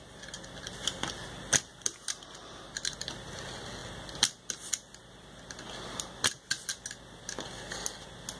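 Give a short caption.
Utility knife cutting through two layers of paper, a drawing taped over black paper: a run of short, sharp clicks and scratches at uneven intervals as the blade pierces and draws through the paper.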